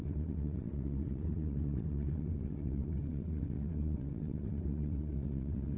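Airbus A330-300 jet airliner in motion: a steady, loud, low rumble of engine and airflow noise, unchanging throughout.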